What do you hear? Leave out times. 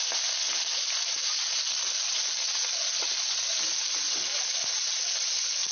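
Chopped garlic sizzling in hot oil in a steel wok, a steady frying hiss, with a flat spatula stirring and scraping through it now and then.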